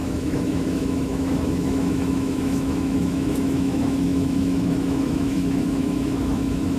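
Steady machine hum with a low, unchanging tone, and a faint click near the end.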